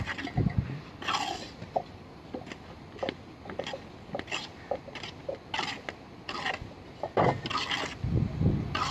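Wooden roof battens and poles knocking and scraping as they are handled and laid across brick walls: scattered clacks, with one loud knock about seven and a half seconds in.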